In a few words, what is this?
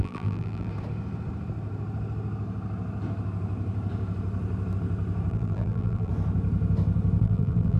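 motorcycle engine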